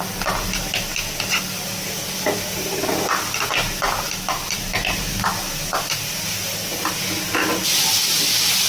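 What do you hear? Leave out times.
Wooden spatula stirring and scraping chopped onion and capsicum in a hot nonstick pan, with rapid clicks against the pan and the vegetables sizzling as they are lightly roasted to soften.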